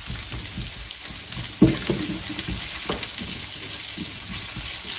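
Onions, green chillies and ginger sizzling softly as they sauté in a nonstick frying pan, stirred with a silicone spatula that knocks against the pan a few times, most sharply a little under two seconds in. The onions are being softened, not browned, for a tadka.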